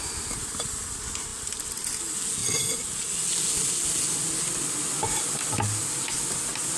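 Honeybees buzzing around the open hive, with a few light clicks and one dull knock nearly six seconds in.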